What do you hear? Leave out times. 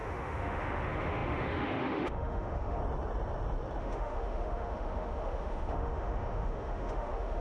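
Fighter jet engine noise.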